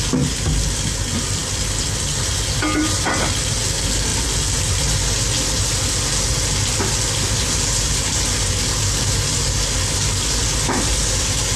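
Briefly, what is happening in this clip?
Food sizzling and frying in a wok, a steady hiss over a low rumble.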